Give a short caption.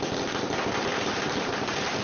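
A long string of firecrackers going off in rapid, unbroken cracking bangs that run on without a pause.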